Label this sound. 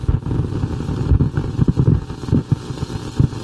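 microphone handling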